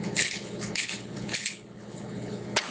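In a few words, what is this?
pepper grinder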